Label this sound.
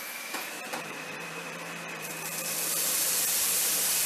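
vacuum cleaner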